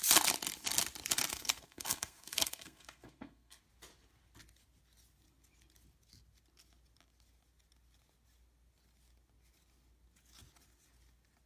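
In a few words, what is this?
foil wrapper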